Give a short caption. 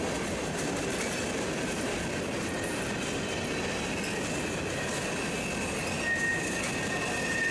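Freight train of covered hoppers and centerbeam flatcars rolling past, a steady rumble of steel wheels on rail.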